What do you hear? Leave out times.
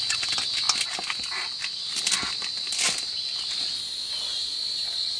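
A steady, high-pitched drone of insects runs throughout.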